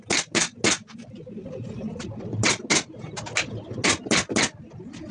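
Pneumatic nail gun firing about a dozen shots, each a sharp hissing crack: four in quick succession, then two more quick groups a couple of seconds later.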